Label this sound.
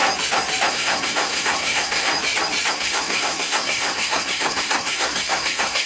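cutting machine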